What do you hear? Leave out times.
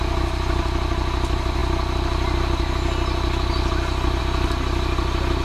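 Audi performance car's engine running steadily at the exhaust tip, with no revving.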